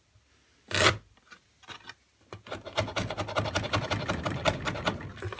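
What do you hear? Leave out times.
Metal hand scraper scraping old glue and fabric residue off the wooden slats of a tambour door, in irregular strokes with sharp knocks.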